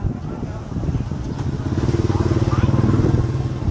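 A small motorbike engine going past close by: a steady pulsing hum that builds over a couple of seconds, peaks and then eases off near the end.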